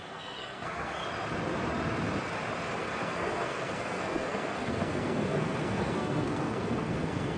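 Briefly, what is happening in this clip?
Road traffic driving through floodwater.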